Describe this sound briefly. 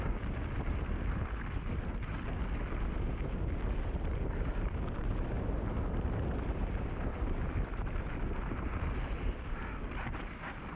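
Mountain bike descending a dirt trail on soft ground: continuous rumbling and crackling of knobby tyres rolling over the earth, with frequent small knocks and rattles from the bike over bumps.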